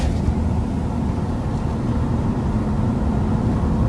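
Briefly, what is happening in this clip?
Low, steady rumble of a car's cabin while driving slowly.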